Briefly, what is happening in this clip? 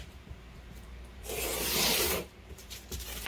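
Hands rubbing and smoothing a sheet of transfer tape down over cut vinyl lettering. Quick rubbing strokes come first.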